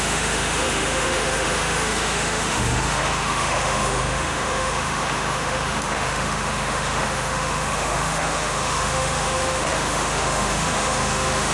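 Engine of a Chinese stand-on mini tracked skid steer running steadily while the machine drives on its tracks, with one thump about three seconds in.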